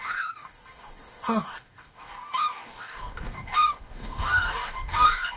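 Domestic geese honking repeatedly in short calls. From about halfway through, a low rumble of wind builds under the calls.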